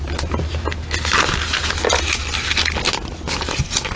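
Glossy paper catalog pages being turned and handled: a run of quick, light rustles and crinkles, with a steady low hum underneath.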